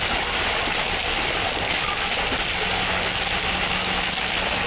Sq. Emile Mayrisch, Esch-sur-Alzette, Luxemburg - fountain
fountain at Sq. Emile Mayrisch, Esch-sur-Alzette, schoolkids in the background